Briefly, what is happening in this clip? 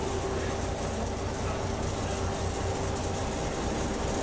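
Steady low rumble and hum of a large passenger ship's engines and machinery, heard inside the cabin.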